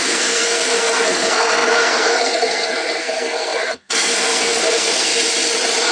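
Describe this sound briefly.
Compressed-air abrasive blasting of small cast-iron parts in a blast cabinet: a long, loud, steady hiss with a low hum, broken by two sudden cuts.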